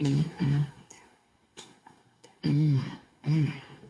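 A woman making short closed-mouth hummed 'mm' sounds: three quick ones, then two more about two and a half seconds in.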